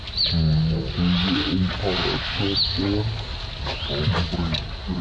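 Macaque calls: a string of short, low-pitched calls in quick succession, starting about half a second in.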